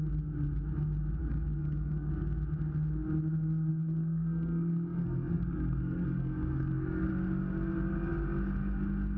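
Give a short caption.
Hyundai Veloster race car's engine heard from inside the cabin, running hard at high revs with small dips and rises in pitch, over a steady low rumble.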